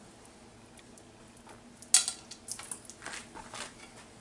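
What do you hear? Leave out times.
Scattered clinks and taps of kitchenware being handled, a china plate and a foil baking pan, in a few short clusters.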